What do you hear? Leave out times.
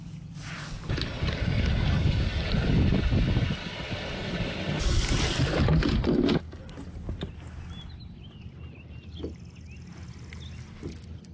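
Steady low hum of a bass boat's electric trolling motor, with a few sharp clicks and knocks.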